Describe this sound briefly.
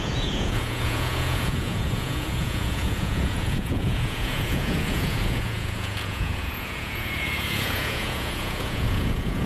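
A motor vehicle's engine and road noise while riding along a street, steady throughout.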